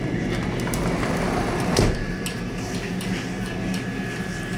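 Steady hum of an air fryer running, with a single sharp knock about two seconds in.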